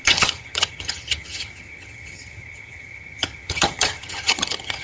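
A deck of oracle cards being handled and shuffled to draw a card: short papery flicks and snaps, a few at the start and another run about three and a half seconds in.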